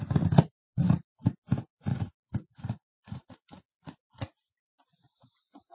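Cardboard shipping box and its packing being opened by hand: a run of short knocks, snaps and scrapes, about three a second, then a brief soft hiss about four and a half seconds in.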